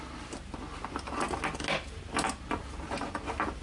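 Parker Jotter ballpoint pens handled and set down on a wooden tabletop: irregular light clicks and taps of the pen barrels and metal caps against the wood and each other, with one sharper knock a little under two seconds in.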